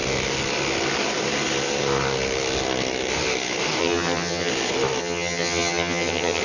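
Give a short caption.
Motorcycle engine running steadily at speed as it circles the wall of a well-of-death drum, its pitch wavering slightly.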